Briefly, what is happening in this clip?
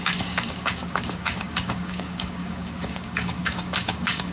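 A deck of tarot cards being shuffled by hand, overhand.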